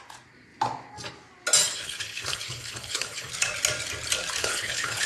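A wire whisk beating runny cake batter in an enamel pot: fast, steady swishing with the wires ticking against the pot's sides, starting about one and a half seconds in after a few separate knocks.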